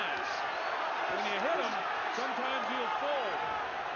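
Boxing arena crowd during a bout: a steady murmur of many voices with scattered faint calls, and a few faint short knocks.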